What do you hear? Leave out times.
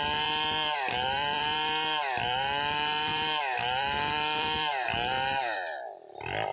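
Stihl chainsaw ripping lengthwise through a thick hardwood plank, the engine held at high revs under load.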